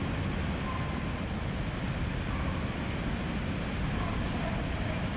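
Steady rushing noise of Hurricane Katrina's storm surge churning through a structure, mixed with hurricane wind.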